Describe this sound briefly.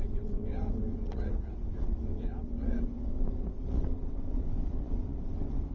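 Ferrari 488's twin-turbo V8 heard from inside the cabin, pulling steadily as the car accelerates.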